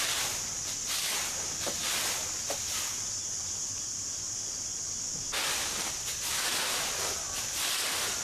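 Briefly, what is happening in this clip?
Soft grass broom sweeping bare dirt and dry leaves in quick repeated swishing strokes.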